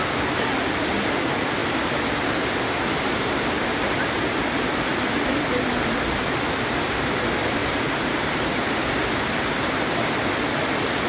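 Waterfall: falling water making a steady, even rushing noise with no breaks or changes.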